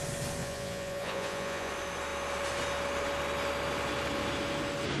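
Steady engine whine held on one high note, with a short break about a second in, over rushing engine noise and a low hum: machinery ambience on an aircraft carrier's flight deck. Near the end it gives way to louder, rougher rushing noise.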